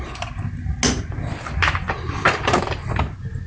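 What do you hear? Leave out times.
Handling noises: scattered clicks and knocks.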